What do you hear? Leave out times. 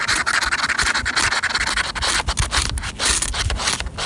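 Metal scraper struck again and again down a ferrocerium rod to throw sparks onto a pile of wood shavings.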